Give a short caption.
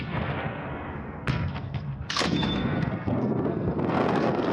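Tripod-mounted large-calibre machine gun firing.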